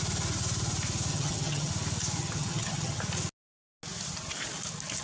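A small engine running with a low, rapid, steady throb, easing slightly, then cut off abruptly about three seconds in by a brief dropout. After that come faint scattered clicks and crackles.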